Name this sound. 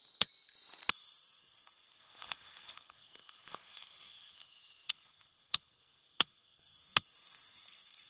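strikes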